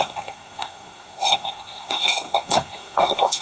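Hands handling trading cards and a foil card pack: scattered light clicks and rustles, turning into a louder run of crinkles near the end as the foil wrapper is picked up.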